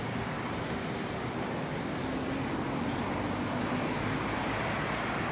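Steady road traffic on a busy multi-lane city street: cars and buses passing.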